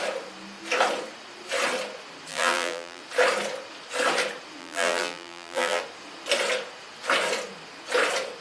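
Cow being milked by hand: streams of milk squirting into a steel bucket in a steady rhythm, one squirt a little under every second, about a dozen in all.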